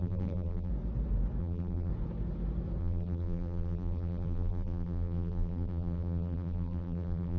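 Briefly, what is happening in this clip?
Cabin noise of a Nissan car driving through a road tunnel.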